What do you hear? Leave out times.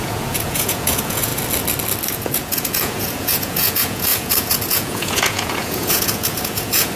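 Utility knife blade cutting and scraping around the seam of a hard plastic tube package.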